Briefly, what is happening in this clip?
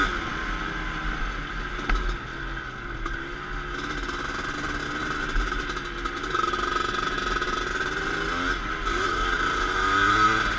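Suzuki LT250R quad racer's 250 cc two-stroke single engine under way at speed, revving up through the gears: its pitch climbs, drops back at each shift and climbs again.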